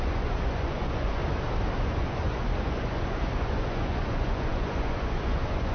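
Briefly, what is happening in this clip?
Waterfall: a steady, even rush of falling water, unchanging.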